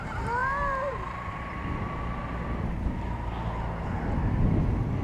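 Steady low rumble with wind buffeting the microphone, a faint thin steady whine, and a short wavering cry about half a second in.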